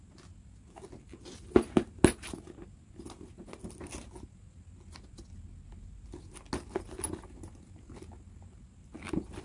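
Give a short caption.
Handling noise of a leather satchel being squeezed, turned and opened by hand: irregular rustling and crinkling of the leather and lining, with scattered sharp clicks.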